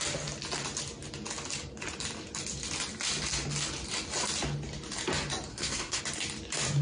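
Baseball trading cards being handled and flipped through: a steady run of light clicks and ticks as the cards slide and flick against each other, with a few sharper snaps.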